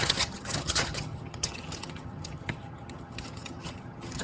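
Clear plastic packaging crinkling and rustling as it is handled, busiest in the first second or so, then fading to faint rustles and light handling clicks.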